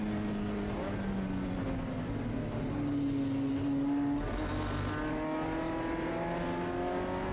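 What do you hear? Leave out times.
Spec Miata Mazda MX-5's four-cylinder racing engine heard from inside the cabin.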